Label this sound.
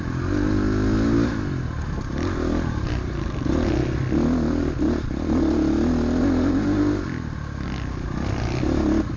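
dirt bike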